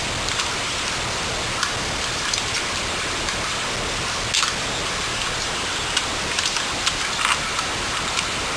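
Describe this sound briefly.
Crimson-bellied conure working the plastic keys of an old, unplugged computer keyboard with its beak.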